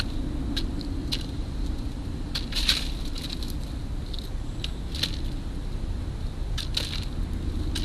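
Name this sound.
bird pecking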